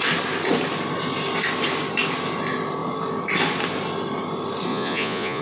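Small sharp crackles and crunches, about six of them spaced irregularly, from a pomegranate being eaten close to the microphone, over a faint steady hum.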